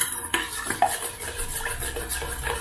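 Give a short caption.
Metal spoon stirring a thin sauce in a small stainless steel saucepan, with light irregular clinks and scrapes against the pan's sides and bottom as the sugar is stirred in to dissolve.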